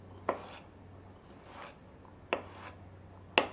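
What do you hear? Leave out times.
Knife chopping on a cutting board.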